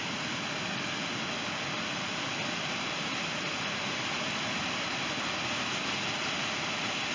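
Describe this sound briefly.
Water pouring over a low dam spillway.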